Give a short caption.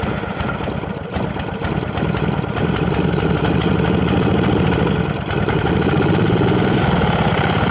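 Single-cylinder 12.5 hp Briggs & Stratton lawnmower engine on a homemade outboard running.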